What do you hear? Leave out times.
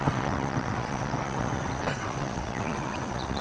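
Steady outdoor background noise.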